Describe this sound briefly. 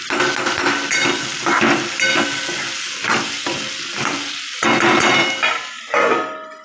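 Steel ladle scraping and clinking against a metal kadhai while stirring potatoes and peas frying in oil, with a steady sizzle underneath.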